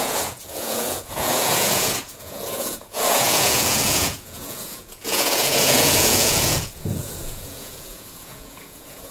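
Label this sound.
carpet rake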